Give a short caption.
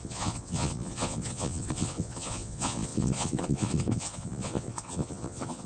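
Footsteps through wet, slushy snow and then on wooden boards, amid rain pattering as many small, irregular taps.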